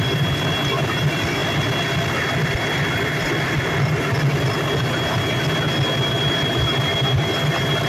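Helicopter turbine engines and rotor heard from inside the cabin: a loud, steady drone with a constant high whine, as the helicopter moves low over the ground.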